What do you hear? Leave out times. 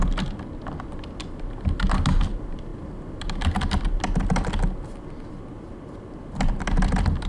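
Typing on a computer keyboard.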